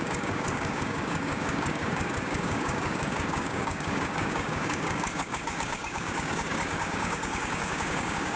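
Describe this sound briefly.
Single-cylinder diesel engine running steadily with a rapid, even chugging beat, driving a rice milling machine.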